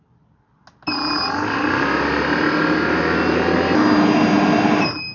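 Self-contained refrigerant recovery machine switched on with a click and a short high beep, then running with a steady whirring noise and low hum as it draws the remaining refrigerant vapour from the AC system. It stops with another short beep near the end.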